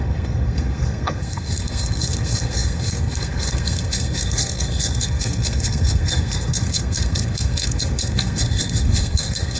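Gritty bonsai soil of pumice and gravel poured from a metal scoop into a bonsai pot and worked in, a dense run of small clicks and rattles that starts about one and a half seconds in. A single sharp click comes just before it.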